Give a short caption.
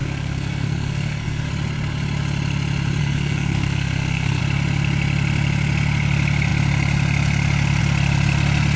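New Holland 4710 Excel tractor's three-cylinder diesel engine running steadily under load as it pulls a rotavator through flooded mud.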